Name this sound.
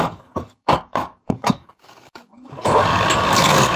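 wood lathe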